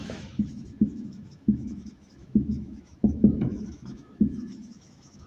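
Marker pen writing on a whiteboard: a run of short, irregular strokes with brief pauses between them.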